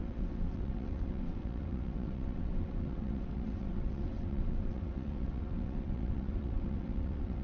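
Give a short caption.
Steady low drone of a large indoor hall's ventilation, with a hum of several steady tones over a low rumble. Faint high ticks come and go in places.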